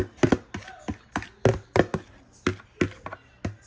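Chopped ingredients being scraped off a plastic cutting board into a pot: a quick, uneven run of sharp taps and knocks from the utensil and the board.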